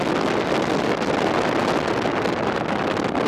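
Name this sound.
wind noise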